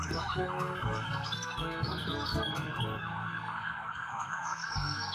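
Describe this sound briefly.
Ambulance van's siren on yelp.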